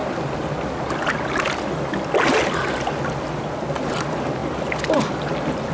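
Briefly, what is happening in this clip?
Shallow river water flowing steadily, with a few splashes in the water.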